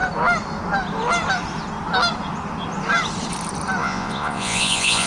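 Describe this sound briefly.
Geese honking, many short calls at an irregular pace throughout, over a steady low background hum.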